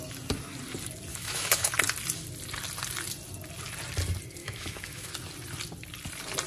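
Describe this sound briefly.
Hand mixing and squeezing a wet gram-flour batter with shredded potatoes in a steel bowl: soft, irregular squelches and wet squishes.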